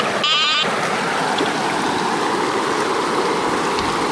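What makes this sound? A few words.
metal detector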